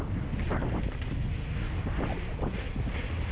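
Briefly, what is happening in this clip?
Heavy wind buffeting on the microphone: a loud, steady low rumble with scattered short knocks through it.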